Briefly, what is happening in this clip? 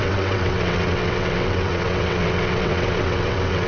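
Align T-Rex 600 nitro RC helicopter's engine and rotor running steadily at idle while the helicopter rests on its skids, heard close up through a camera mounted on the helicopter: an even hum that holds one pitch.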